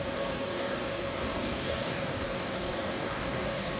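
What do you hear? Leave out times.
High-speed paper rewinder running at about 1500 metres a minute: a loud, steady mechanical rush with a steady hum tone.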